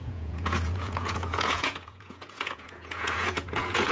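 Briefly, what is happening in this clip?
Hands handling a small cardboard retail box and its plastic inner tray.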